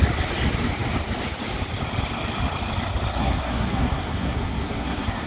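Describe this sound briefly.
Wind buffeting the microphone in uneven gusts, over a steady outdoor hiss.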